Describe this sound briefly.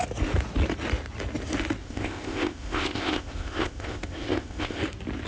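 Packed snow being bitten and chewed close to the microphone.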